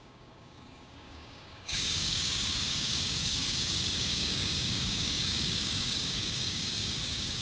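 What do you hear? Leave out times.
Pressurized air hissing loudly out of a Groen kettle's steam jacket as the 90 PSI test pressure is vented.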